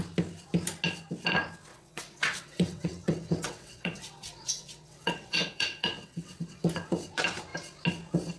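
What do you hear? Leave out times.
Wooden rolling pin rolling out wheat dough into a chapati on a counter.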